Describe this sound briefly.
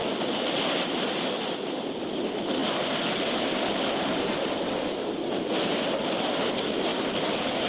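Storm wind buffeting an outdoor microphone.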